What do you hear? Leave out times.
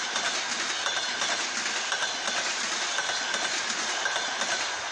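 Passenger coaches of an express train rushing past at speed: a steady rushing roar of steel wheels on rail with rapid clicking over the rail joints and a steady high-pitched whine.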